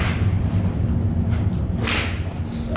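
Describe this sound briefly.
A 7-iron strikes a golf ball with a single sharp crack.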